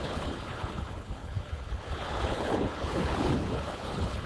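Sea waves washing in and breaking over low shoreline rocks, a continuous surf noise that swells and eases, with wind buffeting the microphone.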